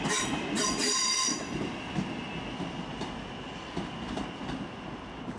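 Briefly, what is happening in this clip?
Northern passenger trains running over the lines at the platform end, their steel wheels squealing in high ringing tones with repeated sharp clicks over rail joints.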